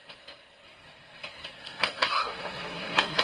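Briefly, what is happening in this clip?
ZSSK class 861 diesel multiple unit (Stadler GTW) passing close by: its wheels click over the rail joints in a quick run of knocks over the steady sound of the diesel running.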